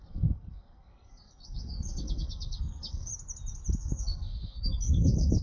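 European robin singing: high phrases of rapid repeated trilled notes, starting about two seconds in, over a low rumble that swells and fades.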